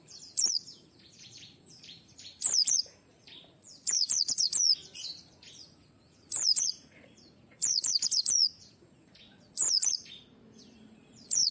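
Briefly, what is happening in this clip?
White-eye (pleci) singing in the 'ngalas' style.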